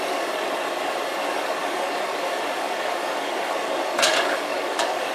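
Steady hiss of a lit gas hob burner under a frying pan heating oil. About four seconds in there is a short scrape, with a faint click a second later, as the pan is shifted on the burner grate.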